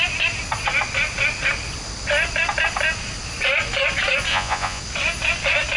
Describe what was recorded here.
Frogs chirping, Insects called, Small ecological pool, Dogs barking